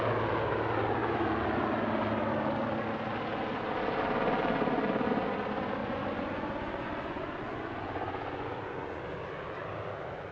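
Helicopter flying a display manoeuvre, its rotor and engine sound swelling to loudest about four to five seconds in and then slowly fading as it moves away.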